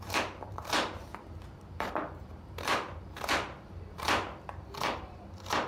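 Kitchen knife slicing raw carrots into rounds on a wooden cutting board: a steady run of sharp chops, about nine cuts, one every two-thirds of a second or so.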